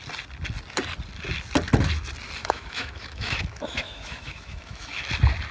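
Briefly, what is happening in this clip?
Knocks, taps and shuffling on wooden dock boards close to the microphone, from slide sandals shifting and a fishing rod being handled and set down.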